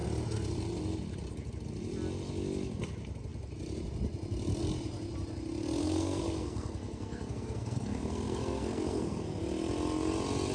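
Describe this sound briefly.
ATV (quad bike) engines running, the pitch rising and falling with the throttle.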